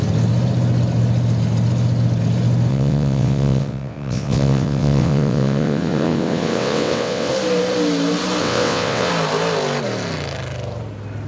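A mud bog truck's big engine idling, then revving up about four and a half seconds in, holding high with a wavering pitch, and dropping back to idle near the end.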